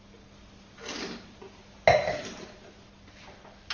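A sip of red wine slurped in with air from a stemmed wine glass, a brief hissing draw about a second in. About two seconds in comes a sudden, louder sound that fades over a second, and a short click comes just before the end.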